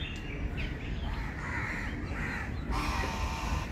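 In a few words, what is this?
crow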